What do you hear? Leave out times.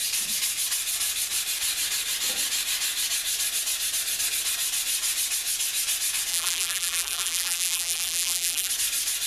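Sandpaper rubbed by hand over an etched Damascus steel knife blade in quick, even back-and-forth strokes.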